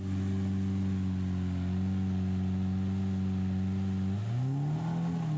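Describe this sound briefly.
Lamborghini Murciélago LP640's V12 running through a Tubi aftermarket exhaust, idling between repeated throttle blips that rise and fall in pitch.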